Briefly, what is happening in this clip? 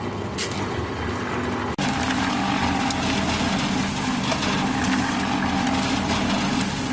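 Small drum concrete mixer running steadily: a motor and gear hum with the rumble of the mix churning in the turning drum.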